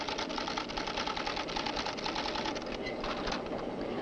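IBM 1440 console typewriter automatically typing out the computer's reply to an inventory inquiry: a fast, even clatter of type strikes.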